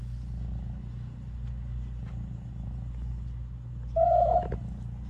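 Kitten meowing in short calls: one at the start, a longer and louder one about four seconds in, and another just before the end. A steady low purring runs underneath.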